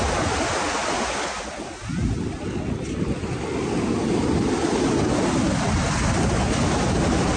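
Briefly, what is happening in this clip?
Small waves washing onto a sandy shore, with wind buffeting the microphone as a low rumble.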